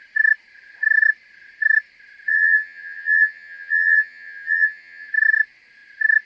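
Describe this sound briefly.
Tree cricket singing.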